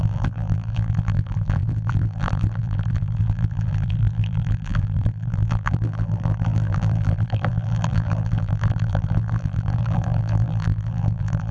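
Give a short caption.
Mountain bike riding noise at speed: wind buffeting the camera's microphone over the roll of knobby tyres on a dirt trail, with frequent clicks and rattles of the bike over bumps.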